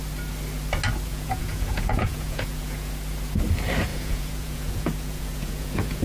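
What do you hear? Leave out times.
Scattered light clicks and knocks as the Thunderpole T2000 CB radio's case is handled and put back together, about a dozen at irregular intervals, over a faint steady low hum.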